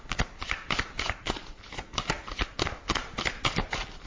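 A deck of tarot cards being shuffled by hand: a quick, irregular run of short clicks, several a second.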